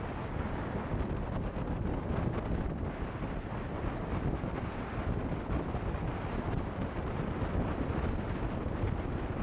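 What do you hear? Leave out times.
Wind buffeting the microphone of a camera mounted outside a 2006 Porsche Cayman S as it drives at about 35 to 50 mph. The car's road and running noise is underneath.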